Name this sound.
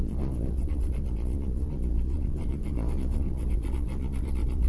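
marker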